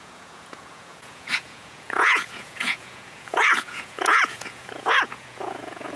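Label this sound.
dog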